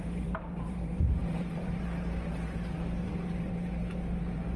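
A hammer striking the spine of a knife to split a large amberjack's head on a wooden board: a sharp knock a little under half a second in, then a heavier thump, over a steady low machine hum.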